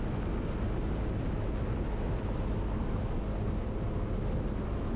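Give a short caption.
Motorcycle engine running while riding along the road, with wind rushing over the microphone and road noise.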